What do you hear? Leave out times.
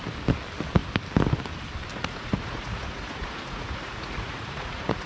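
Steady monsoon rain falling.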